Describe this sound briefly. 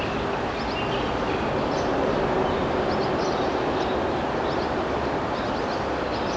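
Steady rushing outdoor noise at a riverside, with faint short high chirps scattered through it.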